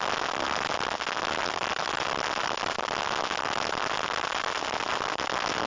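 Dirt bike engine running under load while riding a dusty track, picked up by an onboard camera microphone as a dense, steady, distorted crackle with the revs faintly rising and falling.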